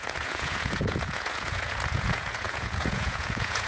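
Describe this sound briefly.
Hail pattering steadily on an umbrella, with irregular low thumps of wind buffeting the microphone.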